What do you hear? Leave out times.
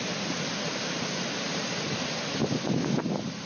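Floodwater from a storm-swollen creek pouring over a dam spillway: a steady, full rushing roar.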